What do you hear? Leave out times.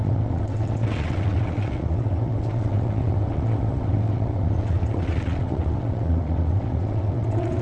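Cabin noise inside a 2014 New Flyer XDE60 diesel-electric hybrid articulated bus: a steady, loud low drone from the engine and driveline, its pitch shifting slightly a few times, with a few brief rattles of the interior fittings.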